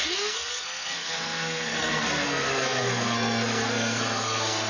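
Electric angle grinder spinning up with a rising whine, then running steadily with a hissing cut as its cutoff wheel bites into the bus's steel rub rail. Its pitch sags a little about two seconds in as it takes the load.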